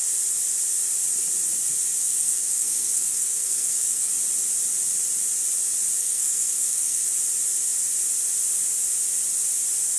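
Gas string trimmer (weed eater) running at full throttle, its engine revving up over the first half-second and then holding a steady high speed under a loud, even hiss.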